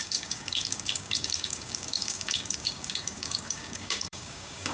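Whole spices (bay leaves, cloves, cinnamon, cardamom, marathi moggu) spluttering in hot oil and ghee in a steel pot, a dense, irregular crackle of small pops over a low sizzle. The popping thins out and stops suddenly about four seconds in.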